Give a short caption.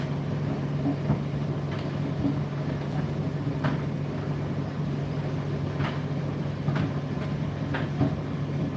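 Indesit IDC8T3 condenser tumble dryer running: a steady motor hum as the drum turns, with irregular light knocks and clicks from the tumbling load.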